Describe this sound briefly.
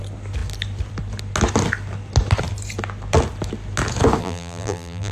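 A person chewing and crunching food close to a phone's microphone.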